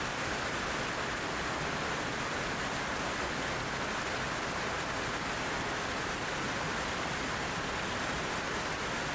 Recorded on Zoom H4N. Listening to the three tears and the droplets on the Northeast side of the fountain's center.